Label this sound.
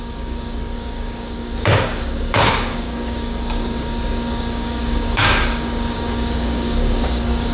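angle grinder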